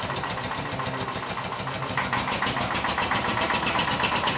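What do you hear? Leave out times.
Old tractor engine idling with a fast, regular beat under crowd chatter.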